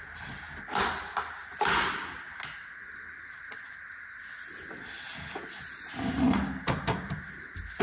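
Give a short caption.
Plastic housing of an electric bug zapper being handled and turned.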